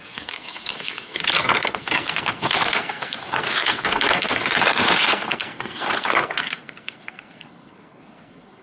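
A paper shopping bag rustling and crinkling as a flash drive in its card-and-plastic retail pack is pulled out, a dense run of crackles and small clicks that stops about six and a half seconds in.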